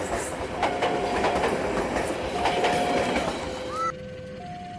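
Passenger train carriages rolling past close by, their wheels clacking over rail joints, while a level-crossing warning alarm sounds under them in two alternating tones. About four seconds in, the train noise drops away abruptly, leaving the alarm alternating between a lower and a higher tone about once a second.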